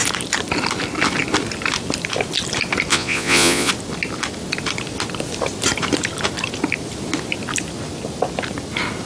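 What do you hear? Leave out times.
Close-miked eating of fresh strawberries and Oreo cookies: wet biting and chewing with crisp crunches.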